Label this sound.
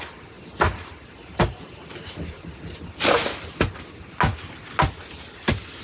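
insects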